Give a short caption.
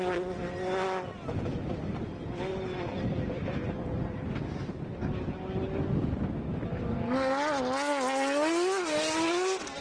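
Rally car engines revving hard, the pitch climbing and dropping again and again with gear changes and throttle lifts.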